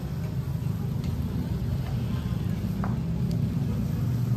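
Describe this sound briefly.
Pork sisig sizzling on a hot iron sizzling plate over a gas burner while a metal spoon stirs and scrapes through it, with a few sharp clinks of the spoon against the plate. A steady low rumble runs underneath.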